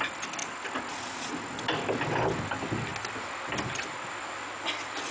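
1926 Whitcomb 4-ton storage battery mine locomotive creeping along narrow-gauge rail, with irregular metallic clanks and knocks from the wheels and track and a low electric-motor hum in the middle.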